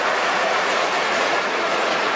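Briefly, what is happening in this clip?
Pakistan Railways passenger coaches passing at speed close by: a steady loud rush of wheels on the rails.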